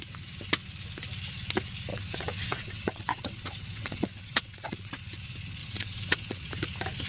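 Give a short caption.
Wet clay being kneaded, thrown and pressed into a wooden brick mould by hand: a string of short, sharp slaps and clicks at irregular intervals, over a steady low hum.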